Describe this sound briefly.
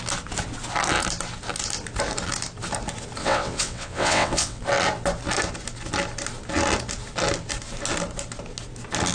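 White plastic LEGO plates clicking, scraping and rattling against each other as they are handled and bent in a long strip.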